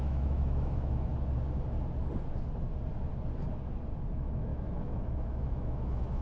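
Heavy truck driving at a steady speed: a constant low engine drone with tyre and road noise.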